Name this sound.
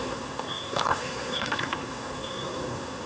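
clicks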